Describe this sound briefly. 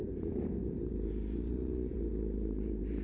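Suzuki GSX-R 750 inline-four engine heard from the rider's seat, pulling away at low revs with its pitch wandering up and down.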